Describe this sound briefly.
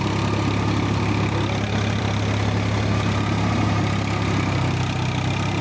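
Tractor's diesel engine running steadily.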